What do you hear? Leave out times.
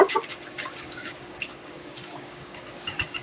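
Silicone whisk stirring thin gravy liquid in a slow cooker's crock: faint light splashing and many small ticks of the whisk against the crock, over a faint steady hum.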